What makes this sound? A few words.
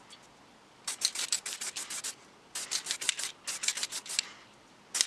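spray can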